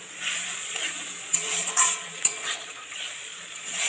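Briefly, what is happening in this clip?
Spiced tomato and poppy-seed masala sizzling as it fries down in oil in a metal kadai.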